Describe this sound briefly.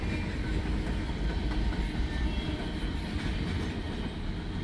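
Freight train of coal hopper cars rolling past, wheels rumbling and clattering on the rails.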